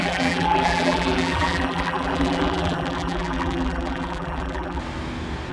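An engine running hard with its pitch sliding, loudest about half a second in and then slowly fading away.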